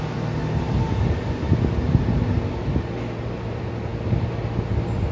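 Steady low room hum from a running machine such as a fan, over faint background noise; no distinct sound event stands out.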